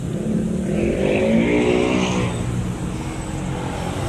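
A motor vehicle driving past, its engine note growing loudest about two seconds in and then fading as the pitch bends.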